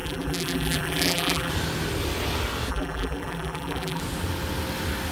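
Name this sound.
road traffic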